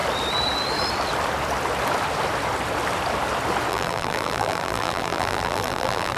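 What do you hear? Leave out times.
Shallow stream running steadily over stones, an even rushing babble. During the first two-thirds a bird sings a string of short, high whistled notes above the water noise.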